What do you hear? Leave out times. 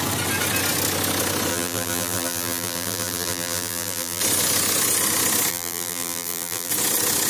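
John Deere W70 combine harvester's diesel engine running steadily.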